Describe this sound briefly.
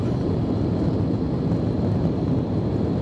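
Cabin noise inside an Embraer 170 moving along the runway: a loud, steady rumble from its two CF34 turbofan engines and the rolling airframe, with a faint steady high whine.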